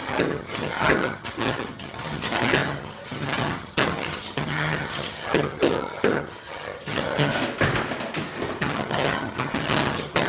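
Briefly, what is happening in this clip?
Feet and hands thudding on rubber gym floor tiles in a quick, irregular patter as two people do mountain climber burpees with jumps, in a small, echoing room. Breathing and effort sounds run under it.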